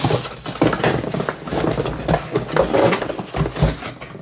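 Small plastic Play-Doh tubs knocking and clattering together as hands rummage through a cardboard box of them, with many short knocks throughout.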